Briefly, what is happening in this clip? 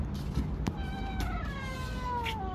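A metal-framed glass door being pulled open: a sharp click of the latch.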